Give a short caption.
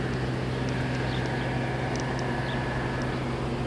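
Deutz-Fahr Power Liner Climber combine harvester running, heard as a low, steady drone with no change in pitch. A few faint, short high ticks sound above it.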